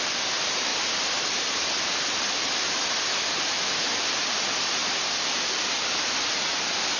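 Steady rush of water tumbling over rocks in a small creek cascade.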